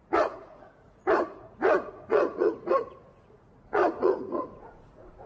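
A rough collie barking: about ten short, sharp single barks, some in quick runs of two or three, with a short pause partway through.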